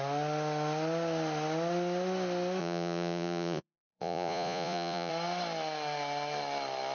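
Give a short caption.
Two-stroke chainsaw running at high speed, cutting through a pine trunk to fell it. Its pitch wavers and sags as the chain bites into the wood.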